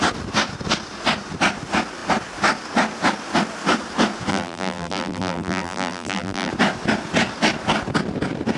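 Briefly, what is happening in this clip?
BR Standard 2-6-4T tank locomotive 80079 pulling away with a train, its steam exhaust beating sharply and evenly and quickening as it gathers speed.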